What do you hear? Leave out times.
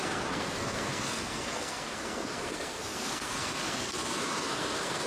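Sea surf washing against the jetty in slow swells, with wind buffeting the microphone.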